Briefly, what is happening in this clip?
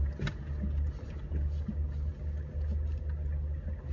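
Jeep Wrangler being driven along a snow-covered gravel road, heard from inside the cab: a continuous low engine and tyre rumble, broken by frequent short knocks and rattles from bumps.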